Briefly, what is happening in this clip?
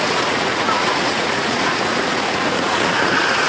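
Steady rush of water: rain falling on a flooded street and floodwater flowing along it, even throughout.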